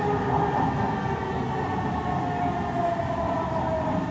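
Kawasaki C151 MRT train heard from inside the car running underground: a steady rumble of wheels and track with a motor whine that falls steadily in pitch, as the train slows.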